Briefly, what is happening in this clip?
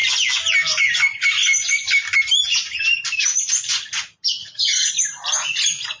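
A mixed aviary of cockatiels, lovebirds, mynas and other small cage birds calling all at once: overlapping chirps, trills, whistles and squawks.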